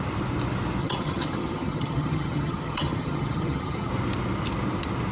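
Kitchen tongs turning slices of beef simmering in their juice in a stainless steel pot, with sharp clicks of the tongs against the pot: one about a second in and a louder one about three seconds in, over a steady low background.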